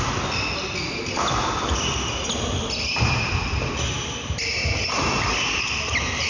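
Badminton doubles rally: rackets striking the shuttlecock in repeated sharp cracks at an irregular pace, among shoe squeaks and footsteps on the wooden court floor.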